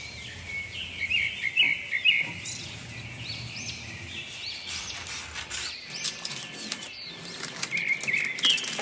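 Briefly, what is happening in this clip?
Small birds chirping over and over, with handling noises from cleaning a counter.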